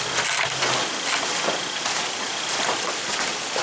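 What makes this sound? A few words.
footsteps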